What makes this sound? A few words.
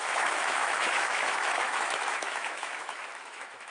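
applause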